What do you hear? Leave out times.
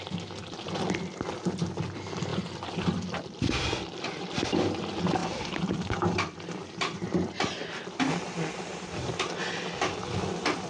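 A large aluminium pot of stew bubbling as it is stirred with a wooden spoon, with irregular clicks and knocks of the spoon against the pot.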